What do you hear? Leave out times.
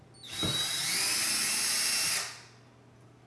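Cordless drill-driver with a Phillips bit backing out a long screw from a ceiling light's mounting plate.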